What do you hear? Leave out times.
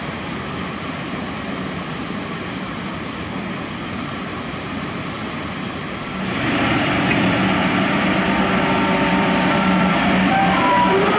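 Hydraulic excavator diesel engine running steadily under load as a Kobelco SK200 digs soil.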